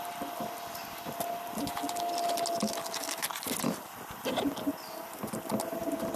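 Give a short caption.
A run of light clicks, taps and scrapes over a faint steady hum.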